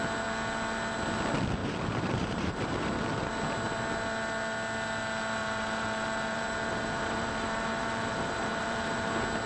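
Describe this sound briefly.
Onboard sound of a Ranger RC FPV plane in flight: its motor and propeller hum steadily over wind rushing past the airframe.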